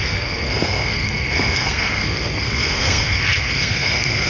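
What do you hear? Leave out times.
Crickets chirring in a steady, high, unbroken drone.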